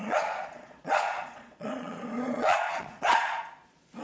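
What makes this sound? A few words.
dog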